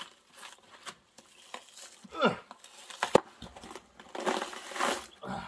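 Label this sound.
packing material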